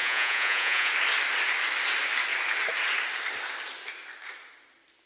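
Audience applauding, the clapping dying away between about three and a half and four and a half seconds in.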